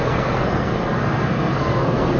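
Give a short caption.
New Jersey Transit multilevel commuter coaches rolling past close by: a steady rush and rumble of wheels on rail, with a few sharp clicks.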